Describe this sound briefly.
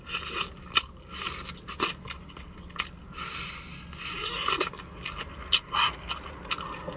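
Close-up chewing and eating mouth sounds as a fried chicken drumstick is gnawed down to the bone: a dense run of sharp clicks, crunches and smacks.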